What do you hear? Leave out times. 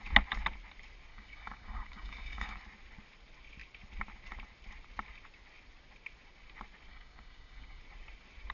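Mountain bike rattling and clattering over a bumpy dirt trail.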